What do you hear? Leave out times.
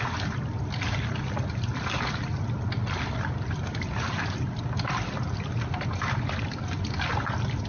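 Hands squishing and squelching diced chicken, sliced onion and an oily yogurt marinade in a stainless steel bowl: irregular wet squelches following one another throughout, over a steady low hum.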